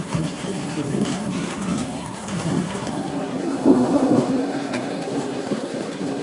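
Thunderstorm: steady rain with rolling thunder, the rumble swelling again about four seconds in.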